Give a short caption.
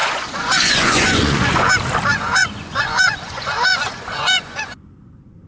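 A flock of geese honking.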